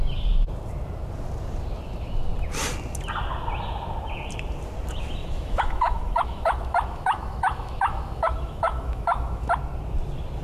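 Wild turkey calling in open woods: one louder call about two and a half seconds in, then a run of about a dozen short, sharp yelps, evenly spaced at roughly three a second.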